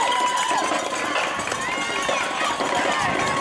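Outdoor street-race sound: runners' footsteps on the road and spectators shouting and cheering, with a high steady tone held through much of it. It starts and stops abruptly.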